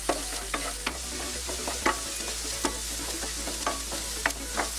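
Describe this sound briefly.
Chopped onions, coconut bits, ginger and garlic sautéing in oil in a nonstick frying pan, sizzling while a wooden spatula stirs and scrapes them.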